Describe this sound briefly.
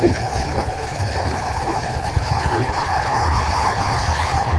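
Wind rushing and buffeting over a camera mounted on the kite lines, with a low rumble and a wavering hum.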